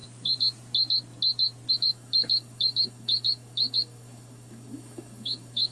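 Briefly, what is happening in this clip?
Great tit singing.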